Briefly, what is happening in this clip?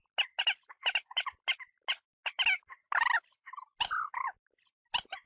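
Common moorhens giving their fighting call: rapid runs of short, sharp clucking notes, tumbling one after another.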